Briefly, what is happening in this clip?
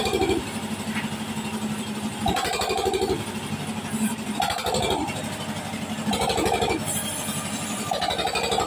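Sawmill log band saw running and cutting a log.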